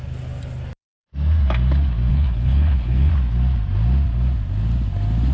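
Suzuki Samurai's engine running under load in deep mud, its revs rising and falling unevenly. The sound drops out for a moment about a second in and comes back louder.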